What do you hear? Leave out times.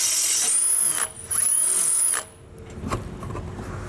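Power drill with a small bit boring through the front bumper beam.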